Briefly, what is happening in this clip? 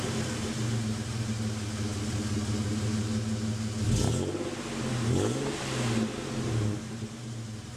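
A 1999 Toyota 4Runner's 3.4 L V6 is started and heard at the tailpipe through a Flowmaster 50 Series muffler.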